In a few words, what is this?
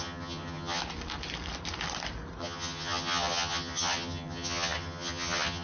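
bubble mailer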